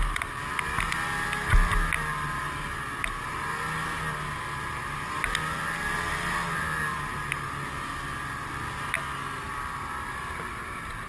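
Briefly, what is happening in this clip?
Snowmobile engine running along a trail.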